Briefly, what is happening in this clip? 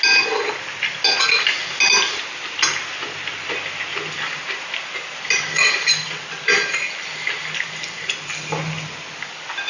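A metal fork clinking and scraping against a ceramic bowl-plate, with a brief ringing tone on the sharper taps.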